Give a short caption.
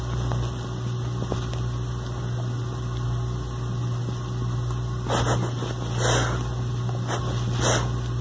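Steady low electrical hum.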